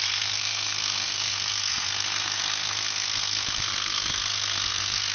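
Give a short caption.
Cordless impact tool driving a socket on the cylinder head bolts of a Chevy 235 straight six, loosening them.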